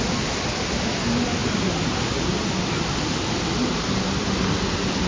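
Steady rush of falling and flowing water from a waterfall and river, an even roar with no break.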